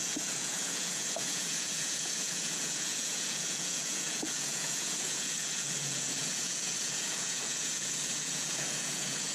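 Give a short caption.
Baitcasting reel being cranked to bring in a cast lure: a steady soft hiss with scattered faint clicks and taps.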